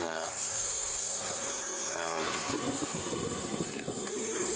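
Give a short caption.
Radio-controlled model helicopter's motor and rotors, a high-pitched whine.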